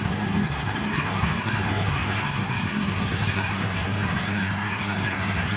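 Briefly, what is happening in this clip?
Diesel engines of two tractors, a Swaraj 735 FE and a Mahindra, running steadily under heavy load as they pull a fully loaded trolley together.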